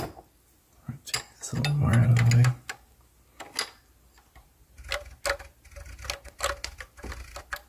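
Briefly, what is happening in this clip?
Valvetronic actuator motor on a BMW N55 engine briefly whirring as it turns the eccentric shaft against its modified end stop, with no end-stop rattle.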